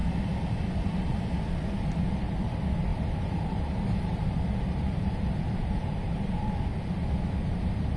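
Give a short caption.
Running noise of a JR West 223-series electric train heard from inside the carriage: a steady rumble of wheels on the rails.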